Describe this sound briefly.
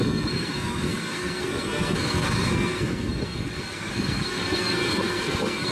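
Airbus Beluga ST's twin General Electric CF6-80C2 turbofans running on the ground.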